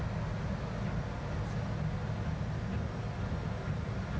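Steady low rumble on the deck of a car ferry under way: the ship's engine drone, heard with no break.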